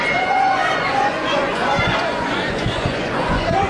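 Fight crowd shouting and calling out over one another, with a few short dull thumps in the second half, as of strikes or bodies landing on the cage mat.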